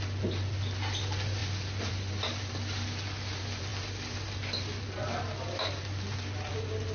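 Fried rice sizzling in a wok as it is stirred, with a few sharp scrapes or taps of the spatula against the pan and a steady low hum underneath.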